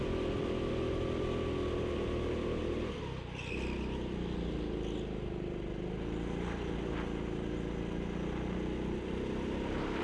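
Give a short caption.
Go-kart's small engine running hard around the track.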